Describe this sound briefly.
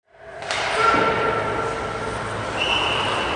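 Hockey skate blades scraping and carving on the ice of an indoor rink, heard as a steady hiss.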